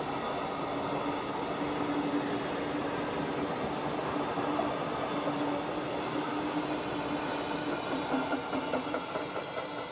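A container freight train's loaded wagons rolling past, wheels rumbling and clattering on the rails with a steady tone running under the noise. The sound fades over the last few seconds as the end of the train draws away, then cuts off suddenly.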